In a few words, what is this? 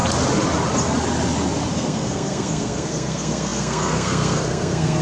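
engine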